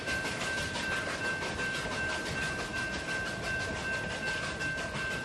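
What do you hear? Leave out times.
Railroad crossing bell ringing steadily as a train rumbles past.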